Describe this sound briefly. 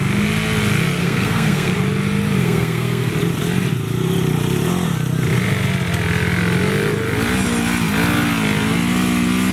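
Dirt bike engines revving on and off the throttle, their pitch rising and falling constantly.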